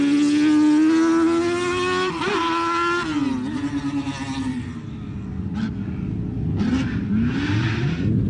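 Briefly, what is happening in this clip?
Twin-engine Suzuki autocross buggy driven hard on dirt. Its engine note climbs and drops over and over as the driver goes through the gears and lifts off for corners.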